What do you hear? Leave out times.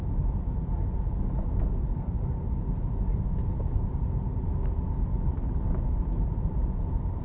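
Car driving slowly along a city street, heard from inside the cabin: a steady low rumble of engine and road noise.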